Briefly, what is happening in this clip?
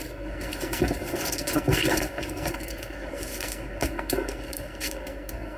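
Plastic-wrapped merchandise being handled.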